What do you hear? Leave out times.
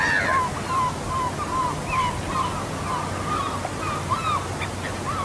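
A distant flock of birds calling faintly: many short, overlapping calls, one after another without a break.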